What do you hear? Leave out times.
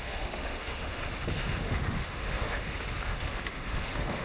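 Wind buffeting the microphone and knobby mountain-bike tyres rolling fast over loose gravel and dirt, with frequent small clatters and knocks from the bike over the rough ground.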